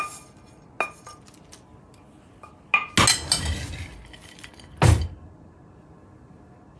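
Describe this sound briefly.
Tableware clinking.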